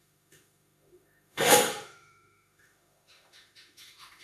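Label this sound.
spoon and bowl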